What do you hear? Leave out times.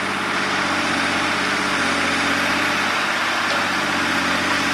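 Motor noise running steadily, its low hum shifting up and down in small steps, with a constant hiss over it.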